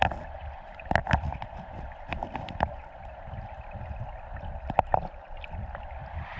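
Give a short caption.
Steady rush of flowing stream water, with scattered sharp clicks and knocks through most of it.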